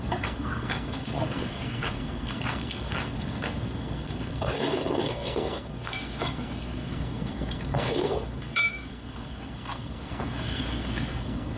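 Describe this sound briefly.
Eating at the table: chewing, with many small clicks of a spoon and chopsticks against ceramic bowls.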